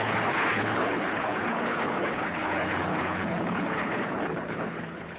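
Loud rushing roar of an aircraft landing on a waterlogged runway, its engines and the thrown-up spray together. It starts abruptly and dies away near the end.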